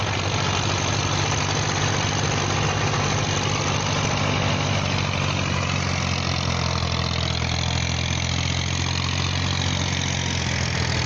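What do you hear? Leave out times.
Massey Ferguson 240 tractor's three-cylinder diesel engine running steadily under load, driving a wheat thresher through its PTO shaft, with the thresher's steady rushing noise over it.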